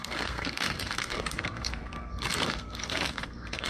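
Plastic instant noodle packet crinkling and crackling in the hands as it is handled, a fast irregular run of sharp crackles.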